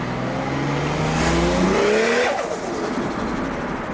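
Toyota 1JZ-GTE turbocharged inline-six, heard from inside the cabin, revving up under acceleration with a rising turbo hiss. About two and a half seconds in, the throttle is lifted: the hiss stops and the revs fall.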